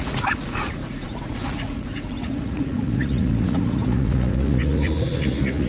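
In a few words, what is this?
duck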